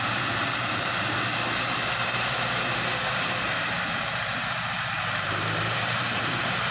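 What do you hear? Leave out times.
A 105-horsepower CHAMP rubber-tracked tractor's diesel engine running steadily under load, with its rear rotary tiller working through wet mud.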